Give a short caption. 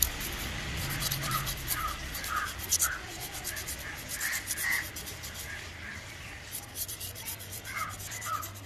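Crows cawing again and again in short bunches of calls, over the scraping and clicking of a knife scaling a fish.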